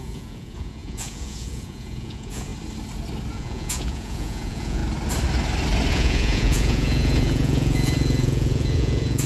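A truck's diesel engine running close by, its steady hum growing louder from about five and a half seconds in. Over it, the scrape of a long-handled hoe pushed through a pile of granular fertilizer, about once every second and a half.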